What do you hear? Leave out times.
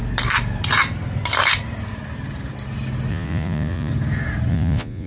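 Metal spoon scraping diced tomatoes out of a glazed clay bowl onto a steel tray.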